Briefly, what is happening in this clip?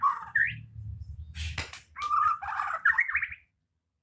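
Caged white-rumped shama (murai batu) singing hard.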